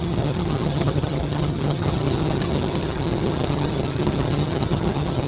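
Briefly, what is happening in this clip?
Can-Am Maverick X3 side-by-side's three-cylinder engine running at speed, its pitch dropping and climbing back several times as the throttle is eased and reapplied, over steady wind and tyre noise.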